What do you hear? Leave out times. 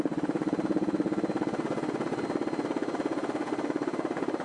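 Steady drone of an aircraft in flight, heard from on board.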